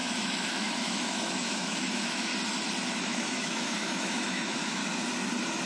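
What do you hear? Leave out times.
Helicopter turbine engine running steadily, a loud even rush of noise with no change in level.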